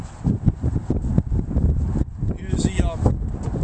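Wind buffeting the camera microphone in an uneven low rumble, with a few words of speech about three seconds in.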